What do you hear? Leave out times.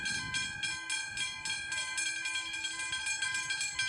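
Railway level crossing bell starting up and ringing with rapid, continuous strikes as the flashing-light signals activate.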